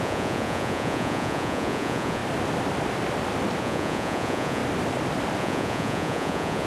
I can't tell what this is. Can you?
A mid-sized waterfall in Western Sweden in summer with a lot of water.
Recorded with a Sony DV-camera and a Sony stereo microphone ECM-MS907
Waterfall, Field-recording, Nature, Water